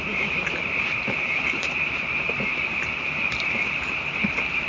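Crickets trilling steadily in a continuous high-pitched chorus, with a few faint clicks over it.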